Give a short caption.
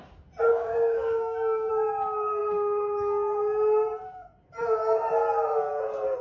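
Borzoi howling in long held notes.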